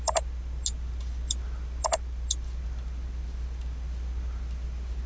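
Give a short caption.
Computer mouse buttons clicking: sharp single and double clicks at irregular intervals, with a couple of short lulls, over a faint low hum.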